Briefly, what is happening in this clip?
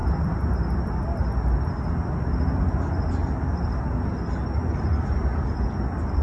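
Night outdoor ambience: a steady low rumble with a thin, continuous high-pitched insect trill.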